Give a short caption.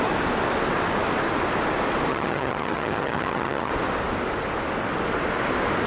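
Waterfall on the Yellowstone River, heard from close by at its brink: a steady, loud rush of falling water.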